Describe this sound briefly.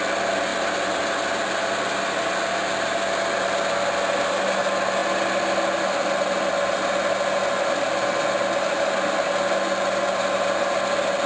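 Metal lathe running at a steady speed with a constant mechanical hum while the tool cuts a thread relief groove in the spinning workpiece.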